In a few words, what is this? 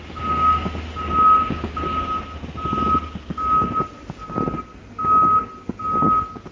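reversing alarm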